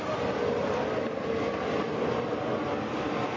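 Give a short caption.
A field of Legends race cars at speed, their Yamaha four-cylinder motorcycle engines running at high revs together. It is a steady, loud drone of several overlapping engine notes that rise and fall as the cars lap the oval.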